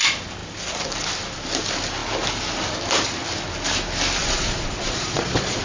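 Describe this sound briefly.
Cardboard and plastic wrapping being handled and pulled apart: rustling and crinkling.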